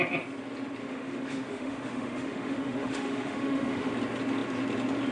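Large pot of curry simmering on the stove: a steady hiss over a low hum, slowly getting a little louder, with a few faint ticks.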